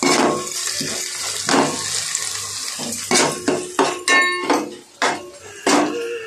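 Steel ladle knocking and scraping against a metal pan while stirring onions and curry leaves frying in oil: irregular clanks with a brief metallic ring, the loudest near the end, over a faint sizzle.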